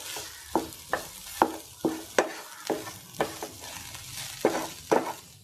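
Wooden spatula stirring and scraping onions and spice powders around a nonstick frying pan, a scrape or knock every half second or so, over a steady frying sizzle as the masala cooks to lose the raw smell of the powders.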